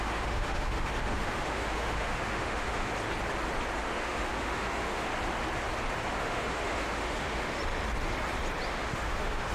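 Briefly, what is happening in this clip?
Outdoor rural ambience.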